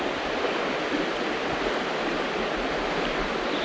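Steady rushing of a small river running high in flood, flowing water with no breaks or distinct events.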